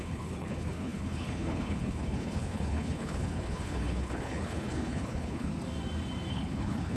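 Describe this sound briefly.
Steady low rumble of outdoor background noise, rough and unbroken, with no distinct single event.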